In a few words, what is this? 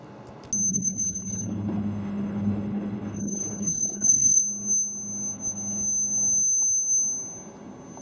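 laptop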